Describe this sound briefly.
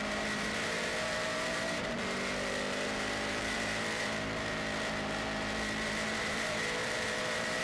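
Pontiac GTO race car's V8 heard from inside the cockpit at racing speed, its note climbing and dropping through gear changes.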